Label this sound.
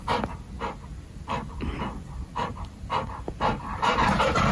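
dog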